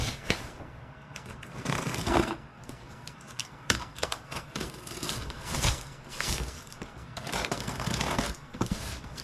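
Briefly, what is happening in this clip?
Packaging being handled and unwrapped: bubble wrap crinkling and rustling.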